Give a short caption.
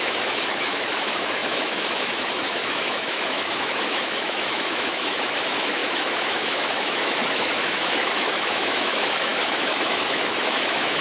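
Heavy tropical rain pouring down, a steady dense hiss of countless drops striking the water of a swimming pool.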